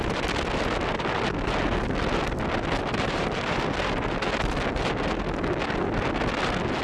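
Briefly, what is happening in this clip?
Steady rush of wind over the microphone of a camera on a moving bicycle.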